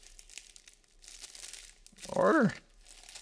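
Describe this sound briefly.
Clear plastic bags holding action-camera mounts crinkling and rustling as they are handled and lifted out of a cardboard box.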